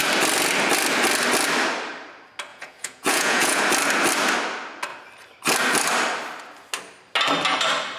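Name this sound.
hammer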